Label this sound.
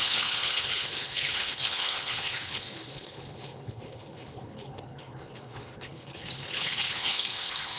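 frying food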